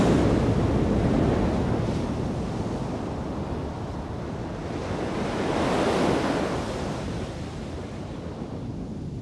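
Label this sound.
waves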